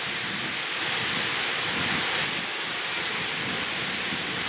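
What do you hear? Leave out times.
Steady rush of a waterfall plunging into a pool.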